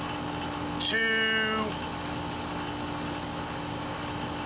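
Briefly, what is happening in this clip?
A 3-ton air-conditioner condensing unit's compressor runs with a steady hum while it pumps the refrigerant down. The liquid valve is shut and the suction pressure is falling toward zero.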